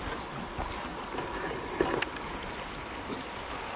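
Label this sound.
birds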